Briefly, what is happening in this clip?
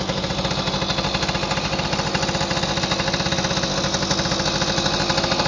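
1972 Balkan Mk 50-3 moped's 50cc single-cylinder two-stroke engine idling steadily.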